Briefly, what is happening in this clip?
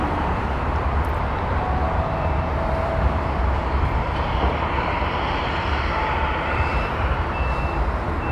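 Street traffic running steadily.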